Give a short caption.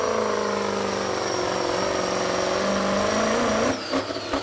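Ford Super Duty diesel pickup pulling a weight-transfer sled at full throttle: the engine note sags slowly as the sled loads it down, rises briefly.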